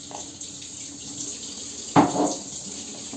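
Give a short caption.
Water running steadily from a kitchen tap.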